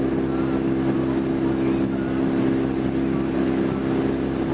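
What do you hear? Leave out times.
Small motorboat's outboard engine running at a steady speed, an even hum that does not change.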